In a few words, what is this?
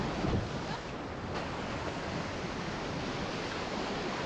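river rapids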